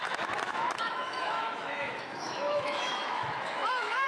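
Echoing din of a busy volleyball hall: a quick run of ball hits and bounces in the first second, then a steady wash of distant voices and court noise, with shouted voices again at the very end.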